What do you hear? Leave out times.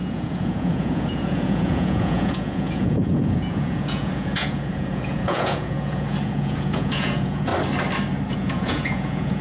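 Excavator diesel engine running steadily, with a few short metal clinks of hooks and rigging hardware. After a brief dropout the engine runs on with a steady whine over it.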